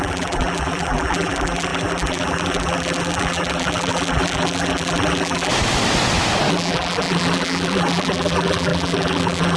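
Rushing forest stream running over rocks in small rapids: a steady, even roar of water that grows slightly louder.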